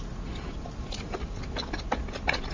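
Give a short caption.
Chewing of soft, sticky glutinous rice cakes (chapssaltteok) filled with red bean paste, butter and cream, with many short, sharp mouth clicks and smacks.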